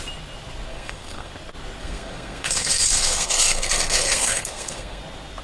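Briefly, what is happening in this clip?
Cloth rubbing a steel scraper blade clean.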